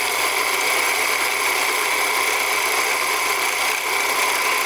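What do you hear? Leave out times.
Home-built vertical milling head running, its endmill cutting scrap aluminium.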